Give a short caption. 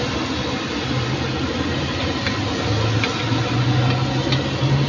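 Metal spatula scraping and clinking against a steel wok as greens and scrambled egg are stir-fried, over a steady hiss of frying and the burner.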